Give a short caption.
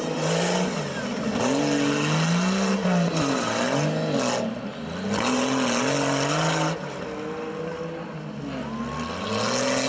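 A modified off-road 4x4's engine revs up and down again and again as it works over rough, rocky ground, with stretches of loud noise laid over it.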